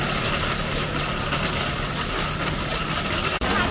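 Outdoor roadside background noise at night: a steady low rumble with faint, evenly repeated high chirps over it, and a brief dropout about three and a half seconds in.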